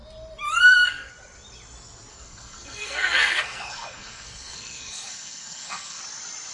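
Monkey calls: a shrill call rising in pitch about a second in, then a harsh screech about three and a half seconds in, over a steady chirring of insects.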